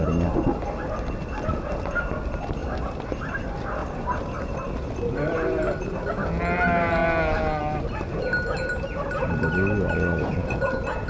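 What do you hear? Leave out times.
A flock of sheep bleating: a few bleats.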